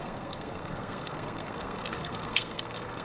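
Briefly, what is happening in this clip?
Small fires crackling over a steady hiss.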